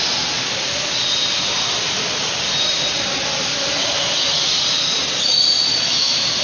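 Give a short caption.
Many birds in an indoor aviary chirping and whistling, short high calls scattered throughout over a steady rushing hiss.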